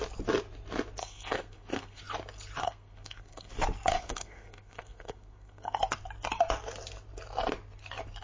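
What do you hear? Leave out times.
A person biting and chewing hard ice: a dense, irregular run of sharp crunches and cracks, with a few louder snaps standing out.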